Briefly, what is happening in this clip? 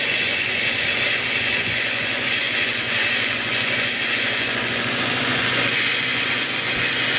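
Pontiac Grand Prix GT's 3.8-litre V6 idling, with a steady loud hiss of air and Seafoam being sucked into an open vacuum line. The engine stalls without a finger over the line.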